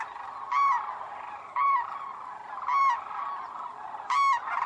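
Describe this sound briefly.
A large flock of sandhill cranes calling: many overlapping rolling, trumpeting calls.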